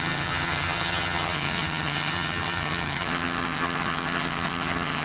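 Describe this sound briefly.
Homemade horizontal bandsaw mill driven by a 13 hp petrol engine, running steadily while sawing through a poplar log. The engine's note shifts several times.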